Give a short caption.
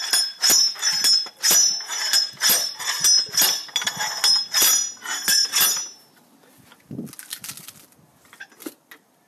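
Hand-operated log splitter driven into a wet, freshly cut maple round.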